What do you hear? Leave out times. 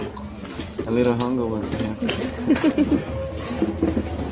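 Several voices talking indistinctly at once, overlapping chatter with no clear words.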